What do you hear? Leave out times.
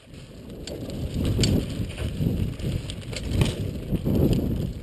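Downhill mountain bike descending a dry dirt trail, heard from a camera on the rider.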